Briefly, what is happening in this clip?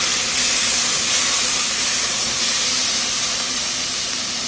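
Bell pepper pieces sizzling as they fry in oil in a nonstick pot, stirred with a silicone spatula, with a few sharp clicks as the spatula meets the pot.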